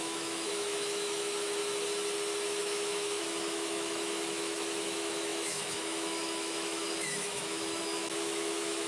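Table saw running at full speed with a steady hum and whine while a wooden slat is fed along the fence to be trimmed a few millimetres shorter.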